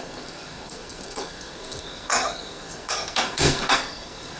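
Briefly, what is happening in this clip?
Metal kadai being handled and set on the gas stove: scattered short clinks and knocks of metal on metal at irregular intervals.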